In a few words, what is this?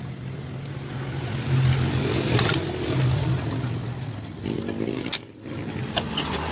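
power tool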